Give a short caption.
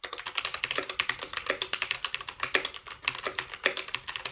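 Fast, continuous typing on a modded RK61 60% mechanical keyboard, dampened with a tape mod, band-aid and clipped stabilizers and a case filled with toilet paper.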